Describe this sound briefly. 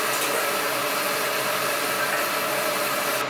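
Pig intestine grilling on a wire mesh over charcoal: a steady sizzling hiss at an even level.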